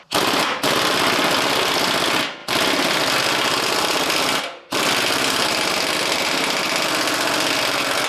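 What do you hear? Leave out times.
Pneumatic impact wrench hammering in about seven long bursts with brief pauses, driving frame bolts tight to pull a bolt-in C-notch plate flush against a pickup's rear frame rail.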